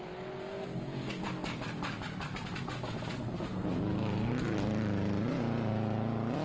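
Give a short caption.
Rally cars passing at speed on a gravel stage, one after another.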